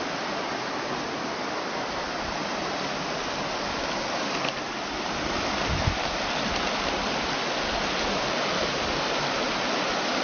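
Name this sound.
creek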